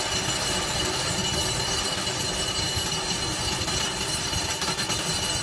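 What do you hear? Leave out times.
Milwaukee M18 cordless drain snake running, its motor whining steadily as the cable spins in the bathtub drain to clear a hair clog.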